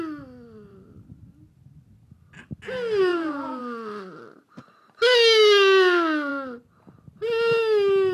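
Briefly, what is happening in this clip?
A young child's voice, sung or hummed into a small tube held at the lips. It makes long falling sliding notes.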